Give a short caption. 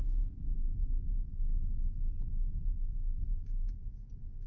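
Cabin sound of a 2003 GMC Sierra 2500HD's 6.0-litre V8 truck under way.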